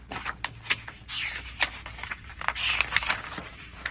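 Pages of a paper instruction booklet being handled and turned: paper crackling in short crisp snaps, with two longer rustling swishes, one just over a second in and one about three seconds in.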